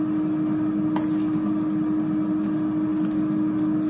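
Air fryer running with a steady hum, while pasta salad is tossed with a metal spoon in a stainless steel bowl: soft squishing, and a light clink of spoon on bowl about a second in.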